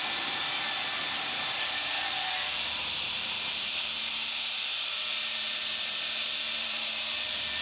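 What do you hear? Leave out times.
Electric-motor-driven circular saw blade of a log sawmill cutting lengthwise through a log: a steady, high-pitched hiss of the blade in the wood that never lets up.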